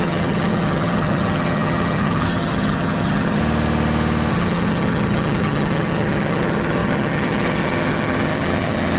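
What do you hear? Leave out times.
Davey diesel-driven SCBA breathing-air compressor running steadily, its engine and compressor giving a loud, even mechanical drone.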